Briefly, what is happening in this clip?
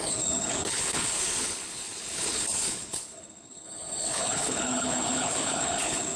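Automated body-shop machinery running: industrial robots and clamping fixtures working on a car tailgate.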